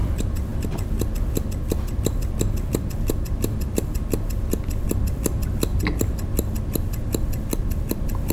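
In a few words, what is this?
scissors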